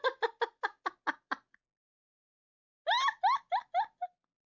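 A woman laughing: a quick run of giggles that trails off, then after a pause a second, short, higher-pitched burst of giggles.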